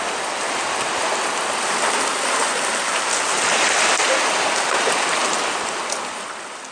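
Small waves washing over a pebble shore, heard from a camera at the waterline that dips in and out of the water: a steady hiss of fizzing, sloshing water with scattered small clicks, fading out near the end.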